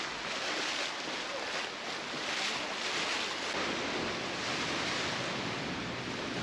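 Rushing water and wind as a small boat moves over choppy sea, with wind buffeting the microphone. There is a brief louder rush about two and a half seconds in.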